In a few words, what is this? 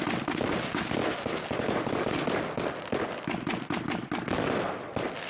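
fireworks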